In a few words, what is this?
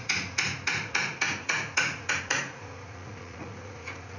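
hammer and chisel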